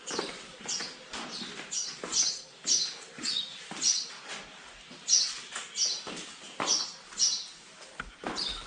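Footsteps of people walking across a polished laminate floor, about two steps a second. Each step has a short, high squeak.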